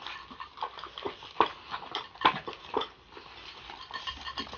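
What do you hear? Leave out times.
Dogs eating from stainless-steel bowls: scattered clicks and clinks of mouths and food against the metal.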